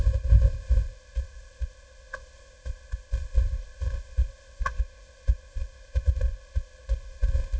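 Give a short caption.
Wind buffeting an outdoor camera microphone: irregular low rumbling thumps.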